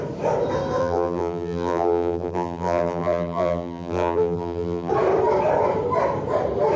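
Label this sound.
dog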